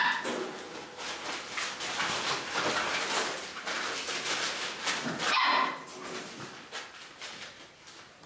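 Young puppies playing: two short, high-pitched barks, one at the start and one about five seconds in, with scuffling and rustling between them.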